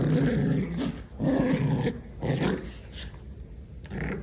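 Dog play-growling in four short, low, rough bouts, three close together and one near the end.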